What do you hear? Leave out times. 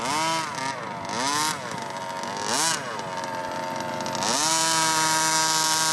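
Small 30.5 cc two-stroke engine of an HPI Baja 5T large-scale RC buggy revving in four or five short blips.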